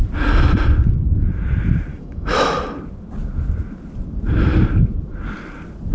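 A person breathing hard and heavily, with loud breaths in and out about once a second over a low rumble.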